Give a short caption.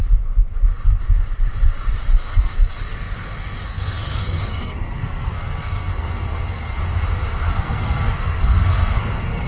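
Wind buffeting an action camera's microphone during a paraglider launch.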